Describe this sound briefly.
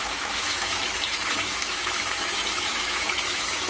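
Water running from the tap into a bathtub, a steady rush of water.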